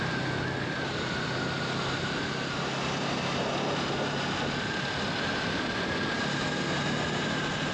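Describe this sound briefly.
Honda Rebel 500's parallel-twin engine running steadily at highway cruising speed, about 85 km/h, with rushing wind and road noise over the microphone.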